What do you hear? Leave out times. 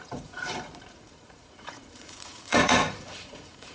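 Cookware being handled: faint scraping of a wooden spoon in a steel saucepan.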